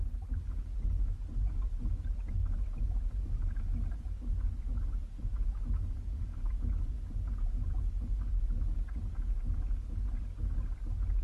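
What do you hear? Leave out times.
Hobie Revolution 16 pedal kayak under way on calm water: a steady low rumble of water moving along the hull, with light wind on the microphone.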